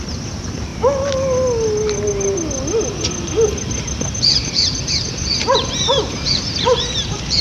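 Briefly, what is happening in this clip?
Animal calls.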